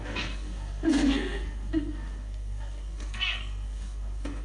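A cat making a series of short meows and chirps, the loudest a little over half a second in.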